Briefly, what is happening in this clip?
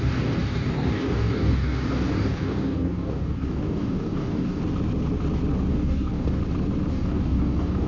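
Car engine running hard and revving, in several cut-together clips, with the revs rising and falling in places.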